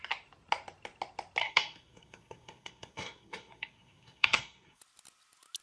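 Makeup products being handled on a table: a string of light, irregular clicks and taps from compacts, cases and brushes being set down and picked up, then a brief hush near the end.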